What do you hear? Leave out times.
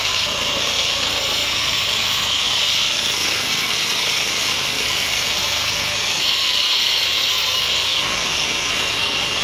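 Band sawmill running and cutting through logs: a steady machine noise with a high hum from the blade, unbroken throughout.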